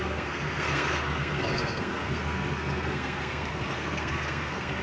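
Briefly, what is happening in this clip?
Tata 2518 Ex truck's diesel engine running steadily while the truck drives along the road, heard from inside the cab.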